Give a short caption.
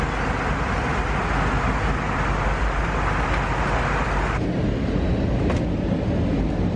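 Steady cabin noise of an airliner in flight: a loud, even rush of engine and airflow with a deep rumble and a faint hum.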